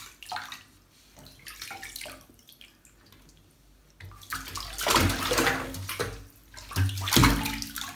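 Water splashing and sloshing in a shallow bathtub as a ferret paddles and is handled. A few small splashes come first, then two louder stretches of splashing past the middle.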